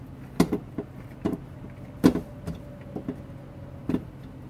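Sharp clicks and knocks of a plexiglass sheet being handled and screwed onto the plastic frame of a PC fan. There are about seven at irregular spacing, the loudest a little past the middle.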